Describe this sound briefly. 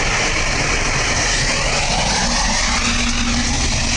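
A train ploughing through deep snow with a low rumble.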